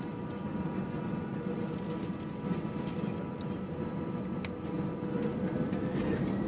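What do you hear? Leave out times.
An airliner's jet engines heard from inside the passenger cabin, with a steady rumble as the plane rolls along the runway.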